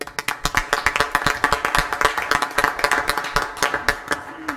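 A small roomful of people applauding: quick, dense hand claps that start at once, thin out and fade near the end.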